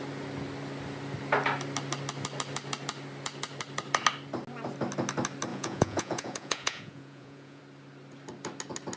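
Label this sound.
hammer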